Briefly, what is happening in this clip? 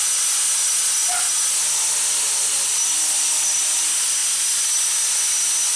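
Angle grinder fitted with a wire wheel brush, running at full speed and scrubbing rust and dirt off metal air-compressor pump parts: a steady high motor whine over the hiss of wire bristles on metal.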